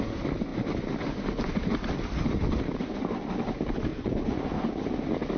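Full-suspension mountain bike riding down a snowy forest trail: steady tyre rumble over the snow with small irregular rattles and knocks from the bike, and some wind on the microphone.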